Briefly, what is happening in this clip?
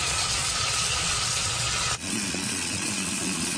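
Steady sizzling of food cooking on the stovetop.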